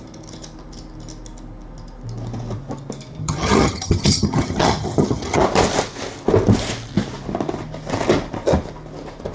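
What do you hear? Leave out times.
Hands opening a sealed box of 2012 Panini Playbook football cards and its pack.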